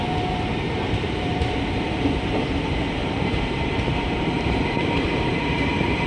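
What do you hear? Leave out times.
Indian Railways passenger coaches rolling past along the platform: a steady rumble of steel wheels on rail with light clicks.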